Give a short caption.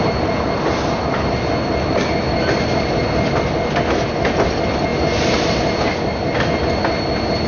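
Freight train cars rolling past: steel wheels running on the rails with a steady rumble and rapid clicking. A thin, steady high ringing tone runs over it.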